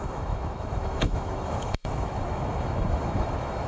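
Outdoor background noise with wind buffeting the microphone and a low rumble, broken by a single sharp knock about a second in and a brief dropout in the sound about two seconds in.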